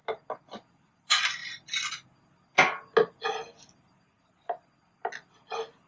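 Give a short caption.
Kitchen utensils tapping and scraping on a plastic cutting board and a ceramic plate as toasted grilled-cheese sandwich halves are lifted onto the plate. Scattered short knocks.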